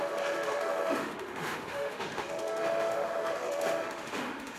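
Steam locomotive whistle sounding in several blasts, the last one held about one and a half seconds, over the clatter of the train's wheels on the rail joints.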